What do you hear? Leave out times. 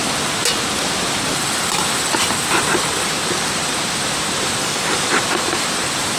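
Steady rushing of a mountain stream.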